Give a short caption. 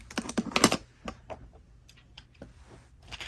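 Small metal jewelry pieces being handled and set down.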